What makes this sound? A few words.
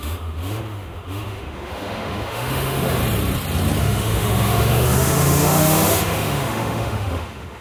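car engine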